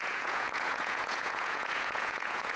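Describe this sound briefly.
Audience applause, starting all at once and continuing at a steady level.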